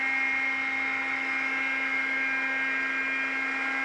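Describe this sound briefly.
iRobot Scooba floor-washing robot running as it scrubs a wet tiled floor: a steady motor whine with several held tones.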